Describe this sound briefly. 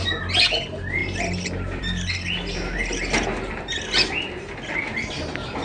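A group of budgerigars chattering: many short, quick chirps and warbles in a continuous stream, with scattered sharp clicks and rustles.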